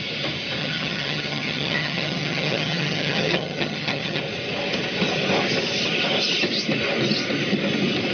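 WD Austerity 2-10-0 steam locomotive running tender-first past with its train of coaches. Its wheels clatter over the rails from about three seconds in, growing louder as it comes close.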